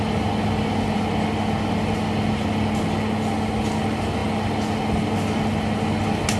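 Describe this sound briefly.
Smarter TIG-180S DC inverter welder switched on and idling with no load, giving a steady hum.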